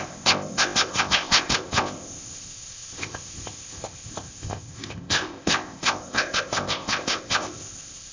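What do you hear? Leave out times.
Automatic through-hole component insertion machine cycling.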